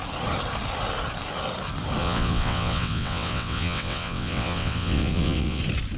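Hand-crank ice auger being turned through lake ice, its blades grinding and scraping steadily as it bores a fishing hole, under a low rumble.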